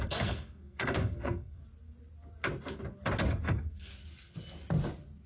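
Irregular knocks and clatter as things are handled and set on a store's high wall shelf, about seven in all, the sharpest about four and a half seconds in.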